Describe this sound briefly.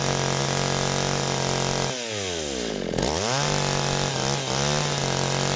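McCulloch Mac 120 two-stroke chainsaw running, idling with a few short throttle blips.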